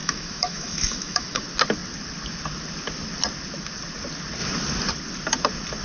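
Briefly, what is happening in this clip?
Scattered, irregular sharp clicks and knocks from debris being pulled out of a roadside storm drain, over a faint steady hiss.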